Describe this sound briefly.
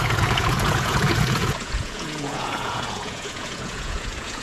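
Spring water trickling out from between sandstone boulders over pebbles.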